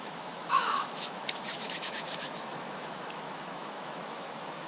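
One harsh, caw-like bird call about three-quarters of a second in, followed by a quick run of about eight faint clicks over the next second and a half, over a low steady background hiss.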